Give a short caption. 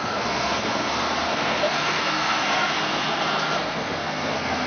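Komatsu D61PX crawler dozer's diesel engine running steadily.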